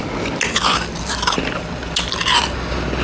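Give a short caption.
Shaved ice frozen from sparkling water being bitten and chewed: crunching mouthfuls with many sharp little cracks.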